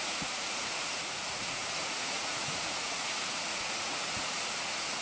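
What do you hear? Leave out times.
Waterfall pouring down a rock face: a loud, steady rush of falling water whose tone shifts abruptly several times.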